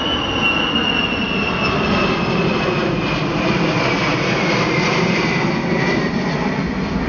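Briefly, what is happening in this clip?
Beriev A-50 airborne early-warning jet passing low overhead, its four turbofan engines giving a steady rumble with a high whine that slowly falls in pitch as it goes by.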